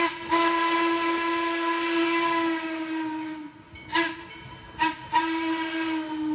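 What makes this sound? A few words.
steam locomotive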